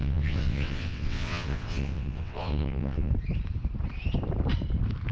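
Wind buffeting the microphone, a continuous uneven low rumble.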